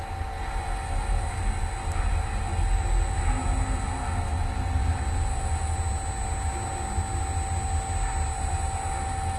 Utena, Lithuania, study of abandoned lights tower
contact microphones on big metallic light tower. and surrounding electromagnetic field captured by Priezor
10 July 2018, ~19:00